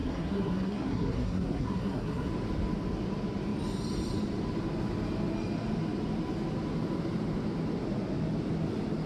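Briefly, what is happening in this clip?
R188 subway train pulling out of an underground station and running off into the tunnel: a steady loud rumble of wheels on rail.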